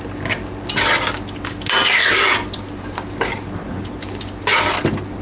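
A spoon stirring thick curried chickpeas and potatoes in a metal pot: three bursts of sloshing and scraping, the loudest starting suddenly about one and a half seconds in, with a few light clicks of the spoon against the pot between them.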